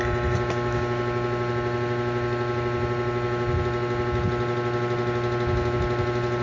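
Steady electrical hum, a buzz with many evenly spaced overtones, with a few faint ticks about half a second in.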